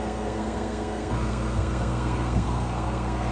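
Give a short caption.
Standby generator engine running steadily under heavy load from a portable resistive load bank, mixed with the load bank's cooling fans: a steady hum with several fixed tones.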